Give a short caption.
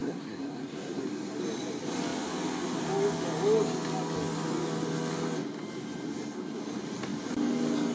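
Indistinct chatter of a group of people talking among themselves, with steady low humming tones under it that shift in pitch a few times.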